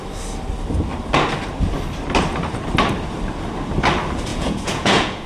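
Scattered knocks and clunks of things being handled, about five over a few seconds, the loudest near the end, over a low steady background hum.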